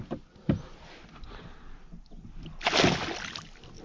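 Water splashing as a small hooked fish thrashes at the surface, with one louder splash about three seconds in and a few light knocks near the start.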